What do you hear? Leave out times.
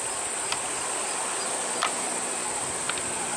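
Steady high-pitched drone of insects in roadside forest.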